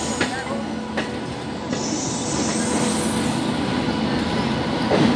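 Passenger train running over the rails: a steady rumble of wheels and coaches, with a few clicks over rail joints and brief wheel squeal, one rising squeal near the end. Heard from beside the coaches, with another train running close alongside.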